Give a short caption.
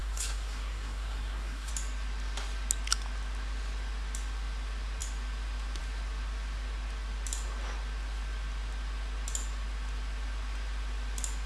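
Computer mouse clicking now and then.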